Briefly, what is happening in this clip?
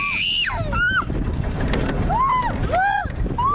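Children on a swing ride squealing and calling out in high, arching whoops several times, over a steady rumble of wind on the microphone as the ride swings.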